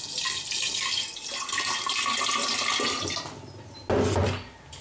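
Warm water poured from a stainless-steel electric kettle into a large glass jar, splashing steadily for about three seconds, to rinse the leftover honey from the jar. A short knock follows about four seconds in, as the kettle is set down.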